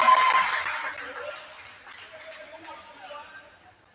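Gym crowd cheering and shouting after a made free throw, fading out within about a second and a half to faint scattered voices in the hall.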